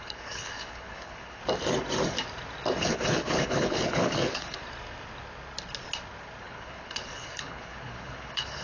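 Hand brayer rolled back and forth through tacky acrylic paint: a sticky rubbing that starts about one and a half seconds in and lasts about three seconds, followed by a few light clicks.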